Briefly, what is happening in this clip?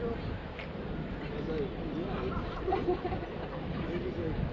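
Outdoor city ambience on an open square: voices of people talking nearby come and go over a steady low rumble.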